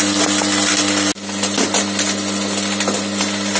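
Electric drive motor and worm gearbox of a coal boiler's screw feeder running with a steady hum, with scattered light clicks and ticks. The auger's broken flight has just been rewelded.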